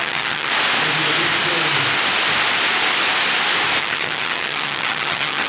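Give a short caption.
Loud, steady rush of water from a FlowRider sheet-wave surf machine, its thin sheet of water pumped at speed up the padded ride surface.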